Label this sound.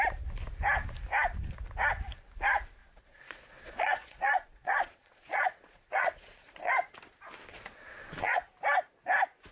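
dog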